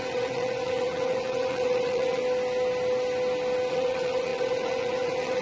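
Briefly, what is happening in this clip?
High-speed four-side planer moulder running: a steady high whine over constant machine noise, swelling and easing slightly.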